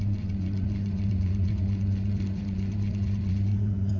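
Sewing machine stitching a piping into a seam: a fast, even ticking of the needle over a steady low hum, stopping shortly before the end.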